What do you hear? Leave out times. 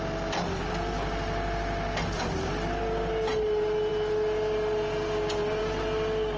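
Skid steer loader engine running under hydraulic load as the pole-grab attachment is worked.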